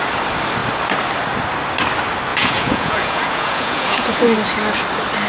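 Honour guards' boots striking the stone paving in slow ceremonial march step: five sharp heel strikes, roughly a second apart at first, then a pause of about three seconds before the last. Low crowd chatter runs underneath.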